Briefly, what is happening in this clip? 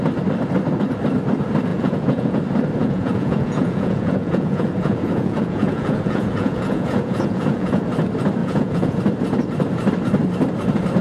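Narrow-gauge Zillertal Railway train heard from aboard a carriage: wheels rumbling and clattering over the track.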